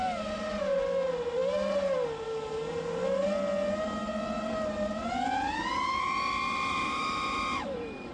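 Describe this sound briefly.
Brushless motors and propellers of a 6-inch FPV quadcopter, heard from on board, whining up and down in pitch with each throttle change.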